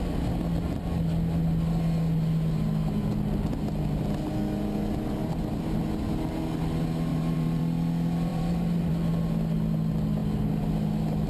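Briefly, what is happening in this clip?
Ford Fiesta race car's four-cylinder engine heard from inside the cabin under hard load, its note climbing in pitch and dropping sharply at gear changes.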